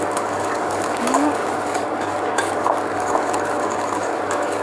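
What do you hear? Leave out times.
Wire whisk stirring a dry flour mixture in a glass bowl: a soft, steady scratchy rustle with a couple of light clicks.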